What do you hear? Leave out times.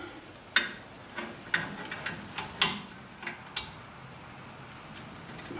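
Socket wrench working on the 5/8-inch mounting bolts of a C3 Corvette front brake caliper as they are loosened: scattered metal clinks and clanks of the tool against the bolt and caliper.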